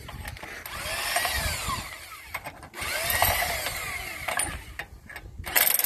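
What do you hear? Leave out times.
Impact wrench running lug nuts on a truck wheel.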